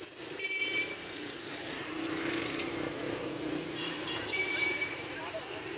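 Busy market street traffic: motor vehicles running steadily, with two short horn beeps, one soon after the start and another about three-quarters of the way through.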